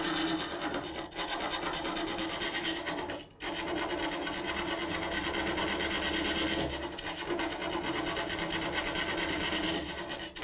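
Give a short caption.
Carbide-tipped hollowing tool on an articulated hollowing arm scraping inside a slowly turning block of hard, dry wood on a lathe, small nibbling cuts. It is a steady rasping cut that drops off briefly several times as the cut pauses.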